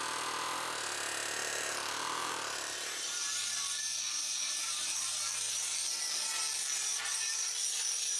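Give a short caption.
Pneumatic air hammer buzzing against a riveted steel bracket on a pickup frame rail, working to break the frame's rivets.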